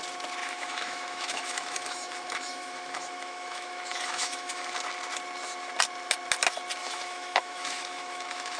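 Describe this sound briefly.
Staple gun driving staples through a vinyl seat cover into a plywood seat board: a string of sharp snaps at irregular intervals, some in quick runs of several, over a steady background hum.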